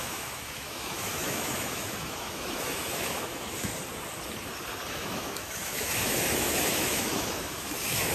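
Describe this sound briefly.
Sea surf washing onto the beach.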